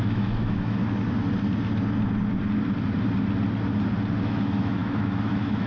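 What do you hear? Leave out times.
Heavy diesel engine of a CAT Challenger tractor pulling a scraper pan, running steadily with a constant low hum and no change in pitch.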